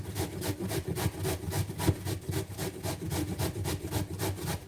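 Carrot being grated on the coarse side of a metal box grater: quick rhythmic rasping strokes, several a second.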